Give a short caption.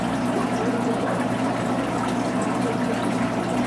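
Saltwater reef aquarium's water circulation: a steady rush of moving water with a steady hum underneath.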